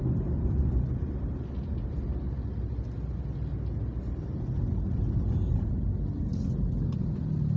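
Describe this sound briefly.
Inside a moving car.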